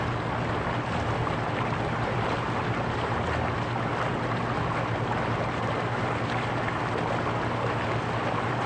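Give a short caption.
Steady rushing of a flowing river, with a low, constant hum underneath.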